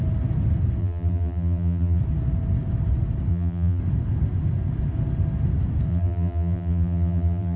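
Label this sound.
jet engine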